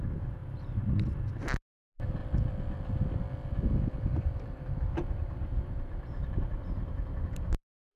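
Small fishing boat's outboard motor under way: an uneven low rumble of wind on the microphone over a faint steady engine hum, then, near the end, the outboard running loud and steady at cruising speed.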